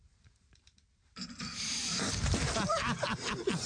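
A quiet pause of about a second and a half, then a sudden spluttering burst as a mouthful of water is spat out into a metal dustbin, followed by laughter.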